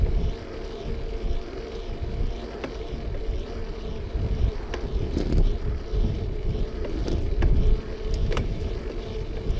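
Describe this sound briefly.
Ride noise picked up by a bike-mounted camera: steady wind and road rumble with a faint steady whine and small knocks from bumps.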